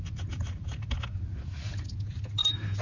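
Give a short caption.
Steel combination wrench clinking and ticking on battery terminal nuts as they are worked loose: a long run of irregular light metallic clicks, with a few louder clanks.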